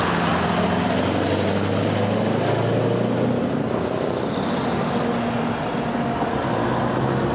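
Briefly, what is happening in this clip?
Scania trucks, the R620 with its 16-litre V8 diesel among them, driving past with their engines running at a steady, low drone. A faint high whine rises and falls a few times over the engine noise.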